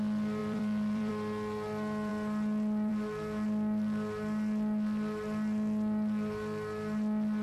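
DJI Mavic 2 Pro's propellers and motors humming in flight, heard close up: a loud, steady, pitched hum that wavers slightly about once a second.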